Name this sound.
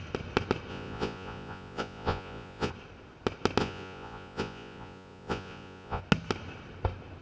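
fireworks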